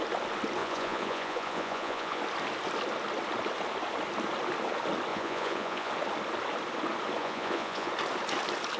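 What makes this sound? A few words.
stream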